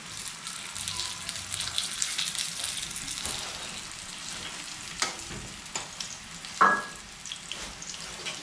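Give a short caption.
Food frying in oil in a metal pan, a steady sizzle with scattered clicks.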